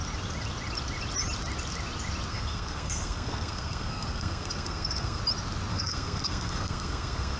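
Outdoor ambience: a steady low rumble with scattered short, high chirps and a few faint ticks.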